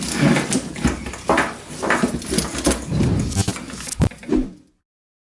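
An old factory Harley-Davidson wiring loom being stripped of its heat wrap by hand: irregular rustling, scraping and clicking of cable, tape and plastic parts, stopping abruptly about four and a half seconds in.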